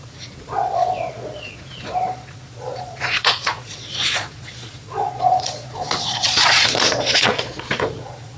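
Sheets of drawing paper rustling and crackling as they are handled and shown, in irregular bursts with the loudest about six and a half seconds in. A few faint, short tonal sounds come in between.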